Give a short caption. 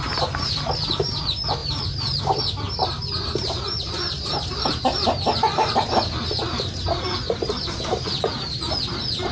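Chickens peeping.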